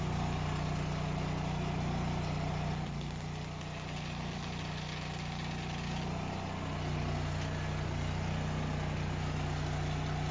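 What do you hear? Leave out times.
Lincoln Ranger 10000 engine-driven welder running steadily.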